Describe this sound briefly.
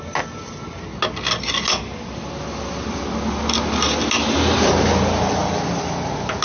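Heavy turned steel collars clinking and knocking against one another and against a steel shaft as they are slid onto it by hand: about ten sharp metal clinks at uneven gaps, over a low steady hum.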